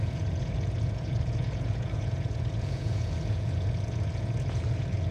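DDC Plus pump driving coolant around a small custom water-cooling loop: a steady hum with the sound of water moving as air bubbles circulate, a sign the loop still holds air despite having been pre-bled.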